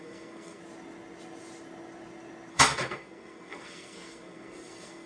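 A single sharp knock about three seconds in, followed by a smaller second knock, as things are put away while tidying a kitchen counter; a steady hum runs underneath.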